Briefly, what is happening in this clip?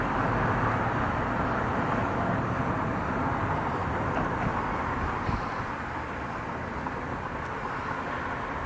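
Steady tyre and wind noise of a car driving at highway speed, heard from inside the car.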